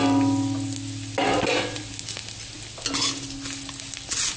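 Whole spices (cumin, bay leaf, cardamom, dried chilli) frying in oil in a kadai, sizzling lightly while a metal spatula stirs and scrapes them. The spatula knocks on the pan at the start and again about one and a half seconds in, and the pan rings briefly after the knocks.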